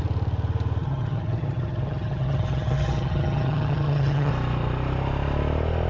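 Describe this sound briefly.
Honda Astrea Grand's small single-cylinder four-stroke engine pulling away under throttle through a bored-out (debaffled) Honda Revo muffler, giving a deep, mellow bass exhaust note.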